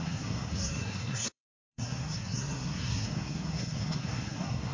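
Steady outdoor background: a low rumble with thin, steady high tones and a few short rising chirps. It drops out to total silence for about half a second around one and a half seconds in.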